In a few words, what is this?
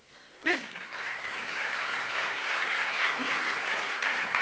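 applause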